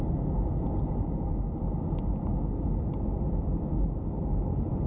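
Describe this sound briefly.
Jet airliner cabin noise in flight, heard at the window seat: a loud, steady low rush of engine and airflow.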